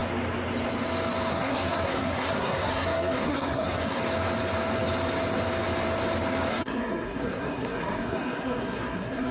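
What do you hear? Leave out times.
Metal lathe turning a steel workpiece, with a steady machine hum and high whine and the hiss of an insert tool cutting.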